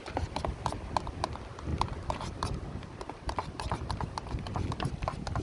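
A spoon clinking and scraping against a camping cook pot while soup is stirred: a run of sharp, irregular clicks, several a second.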